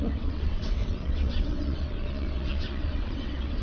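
Outdoor ambience: a steady low rumble with a few faint bird chirps.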